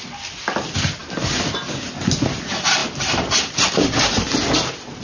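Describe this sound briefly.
Styrofoam packing and plastic wrap of an air conditioner being handled: a run of irregular squeaks, rubs and rustles.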